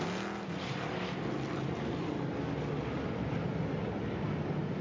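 Several hobby stock race cars' engines running hard as the pack races around a dirt oval, their pitch rising and falling in the first second, then holding a steadier drone.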